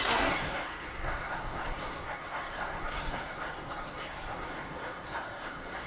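Two loud bangs about a third of a second apart, then a group of people clapping steadily.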